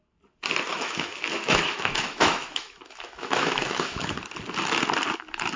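Plastic snack packaging crinkling and crackling as it is handled: the wrapper of a roll of biscuits and a bag of gathiya. It starts about half a second in, after a moment of silence, and keeps going with many small crackles.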